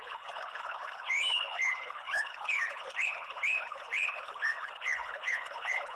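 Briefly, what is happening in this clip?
Greater green leafbird (cucak ijo) singing in three bouts of rapid, sharp, repeated notes.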